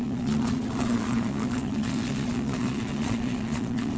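Room air conditioner running with a steady hum and one strong low tone, with faint rustling from a plastic mailer bag and cardboard box being handled.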